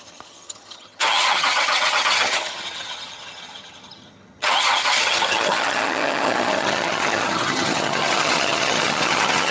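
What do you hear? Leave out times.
2000 Isuzu Trooper's 3.5-litre V6 being started.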